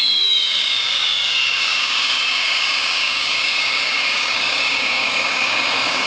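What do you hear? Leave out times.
An F-16 fighter's jet engine running on the ground with a loud, steady roar and high whine.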